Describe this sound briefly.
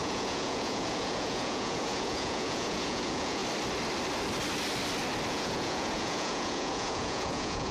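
Electric locomotive horn (WAP-4E) sounds two blasts.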